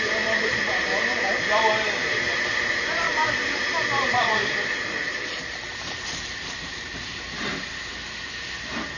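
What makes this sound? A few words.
steam locomotive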